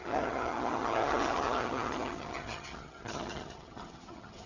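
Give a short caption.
Automatic sliding doors of a Thyssenkrupp elevator: two sharp clunks.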